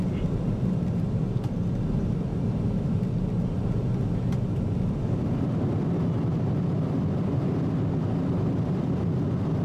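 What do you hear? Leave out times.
Steady cabin noise of a Boeing 777-200 in cruise: an even, deep rush of engine and airflow that does not change.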